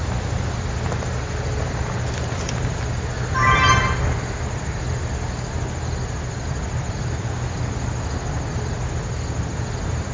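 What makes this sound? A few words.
ambient hum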